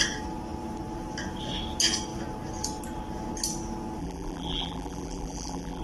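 Knife and fork cutting through a rolled crepe on a ceramic plate, with a few faint clinks of metal on the plate scattered through, over a faint steady hum.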